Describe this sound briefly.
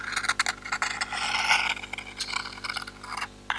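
Fingers scratching a small cardboard box, with a few sharp clicks among the scratches.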